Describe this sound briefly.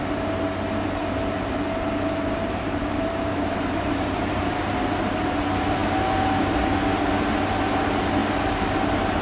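Wahoo Kickr Headwind smart fan running up through its speed settings: the rush of air grows steadily louder and a motor whine rises in pitch in small steps.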